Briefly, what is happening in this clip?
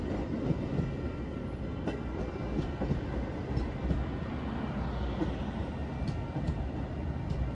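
Metra commuter train passing.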